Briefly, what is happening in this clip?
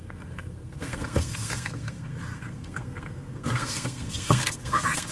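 Paper and packaging being handled: two spells of rustling and scraping.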